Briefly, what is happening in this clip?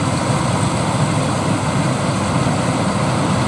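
John Deere 9570 STS combine harvesting corn: engine and threshing machinery running steadily, with a steady hum and whine.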